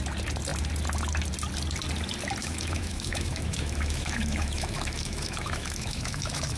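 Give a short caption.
Water splashing down into a bucket full of water, a continuous splattering trickle with many small drop splashes, over a low rumble.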